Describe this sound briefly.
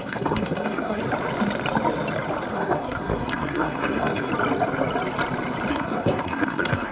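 Underwater sound of a scuba dive.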